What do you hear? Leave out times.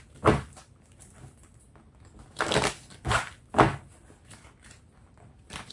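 A deck of tarot cards being shuffled by hand: short, uneven rustles and flicks of cards sliding against each other, with pauses between them.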